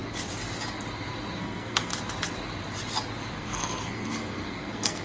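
Light clicks and rustles from a steel mixer-grinder jar of fresh herbs being handled, a few scattered ticks over a low steady hum.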